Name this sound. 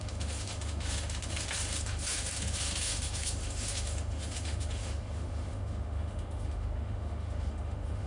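plastic bag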